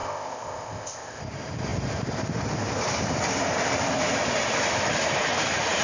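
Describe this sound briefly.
Passenger train running along the track, heard from on board.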